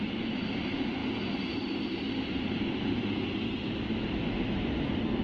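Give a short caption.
Container freight train passing close by: the flat wagons roll past with a steady rumble of wheels on the rails.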